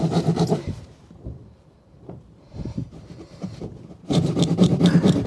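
Hand pad saw cutting through plasterboard in quick back-and-forth strokes. The sawing stops for about three seconds half a second in, then starts again.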